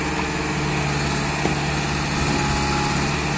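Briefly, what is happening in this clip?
Backhoe loader's diesel engine running at a steady, unchanging speed.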